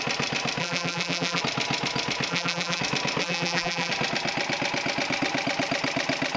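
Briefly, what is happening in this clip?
Briggs & Stratton 5S single-cylinder, air-cooled four-stroke engine idling steadily in an even run of firing beats. The engine has never been rebuilt, and its owner says it knocks a little.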